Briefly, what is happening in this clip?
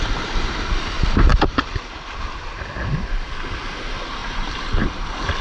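Shallow seawater sloshing and small waves washing in at the shore.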